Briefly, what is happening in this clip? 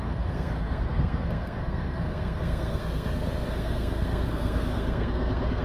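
Mercedes-Benz SK 3234 8x4 truck's V6 diesel engine idling steadily.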